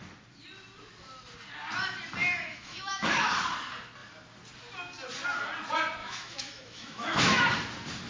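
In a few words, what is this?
wrestling ring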